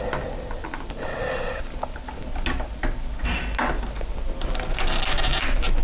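Small sharp plastic-and-metal clicks and taps of Roco Line model railway track being pushed together at its rail joiners, a few scattered clicks at first and more closely bunched from about four and a half seconds in.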